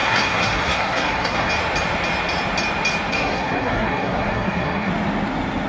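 V/Line VLocity diesel multiple unit running away along the track, its diesel engines working and its wheels ticking quickly over the rails, about four ticks a second, for the first three and a half seconds. The whole sound slowly fades as the train recedes.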